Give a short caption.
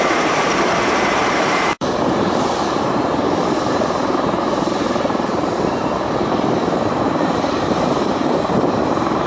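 MV-22 Osprey tiltrotors running on the ground, with a dense steady rotor and turbine noise.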